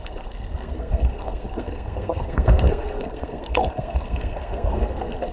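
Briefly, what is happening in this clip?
Underwater sound through a GoPro's waterproof housing: muffled sloshing and bubbling of sea water with a low rumble and small clicks as the camera moves.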